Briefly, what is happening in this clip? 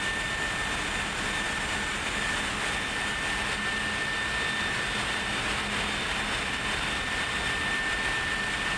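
Steady, loud noise of running machinery with a constant high whine over it, unchanging throughout.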